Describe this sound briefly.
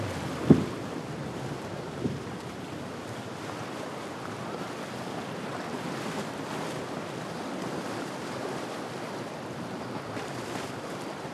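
Rough sea water rushing and washing as waves and boat wakes break, with wind buffeting the microphone. A few short, sharp knocks stand out.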